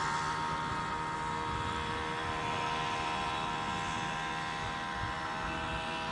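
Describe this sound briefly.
Piaggio Ciao moped's two-stroke engine buzzing at steady high revs as it rides away, the sound slowly fading with distance.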